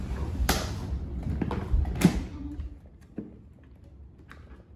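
Hard plastic toy suitcase kitchen set being handled: a few sharp clicks and knocks, the two loudest about a second in and just after two seconds, then fainter taps.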